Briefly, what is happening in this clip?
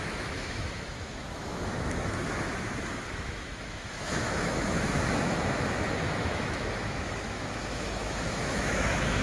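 Wind rumbling on the microphone over the rush of the flooded river Jate pouring across the beach.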